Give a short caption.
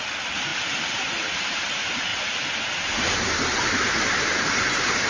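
Rushing water of a rocky stream pouring over rapids.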